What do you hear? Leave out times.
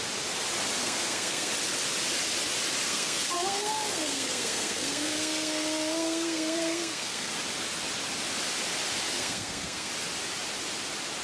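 Hurricane wind and rain: a steady, dense rush of noise as the storm lashes the trees.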